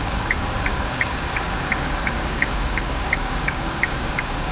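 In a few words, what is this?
turn signal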